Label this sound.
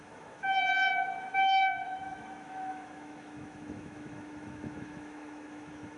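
train horn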